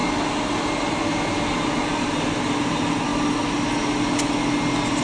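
Steady drone of a tractor and a Claas Lexion combine harvester running side by side, heard from inside the tractor cab, with a constant hum through it.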